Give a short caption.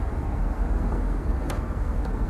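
Steady low rumble and rush of an air-conditioner outdoor unit running, its condenser fan blowing air, with a few faint clicks.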